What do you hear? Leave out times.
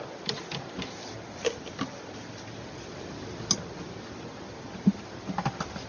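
Irregular light clicks and knocks of tableware and food being handled while eating at a table, with a few sharper knocks.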